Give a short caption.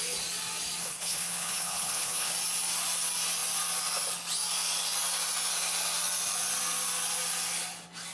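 Axial SCX-24 mini rock crawler driving on carpet: its small electric motor and gears whirring, with tyres scuffing the carpet.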